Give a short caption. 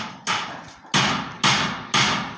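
Hammer nailing into timber roof framing.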